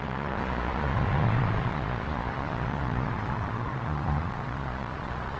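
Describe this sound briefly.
Steady background rumble of road traffic.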